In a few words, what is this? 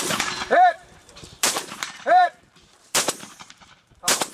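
shotgun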